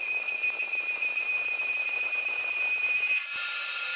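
Metal lathe cutting a steel disc with a carbide insert tool: a steady high-pitched whine with hiss from the cut. A little over three seconds in, it changes to a brighter, noisier cutting sound as the tool works the face of the disc.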